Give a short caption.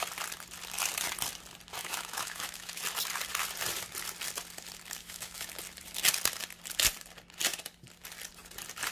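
Clear plastic bag crinkling and crackling as strips of diamond-painting drills are pushed back into it, with many sharp crinkles throughout.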